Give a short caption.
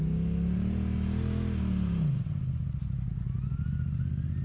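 Side-by-side UTV engine working on a steep dirt hill climb.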